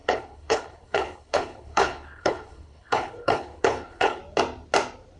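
About a dozen light, evenly spaced taps, a little over two a second, of pliers striking a calendar card laid over a fluorescent tube-light starter, tapping gently to crack the starter's glass bulb. The taps stop about five seconds in.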